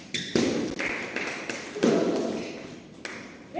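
Celluloid-style table tennis ball in a rally: a string of sharp ping-like hits off the rackets and the table, roughly one every half second, with the hall ringing briefly after each.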